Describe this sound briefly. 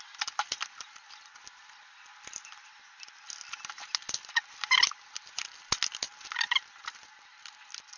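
Handling noise as a JBL Xtreme speaker's fabric grille is fitted over its plastic body: fabric and plastic scraping and rubbing, with scattered clicks and taps.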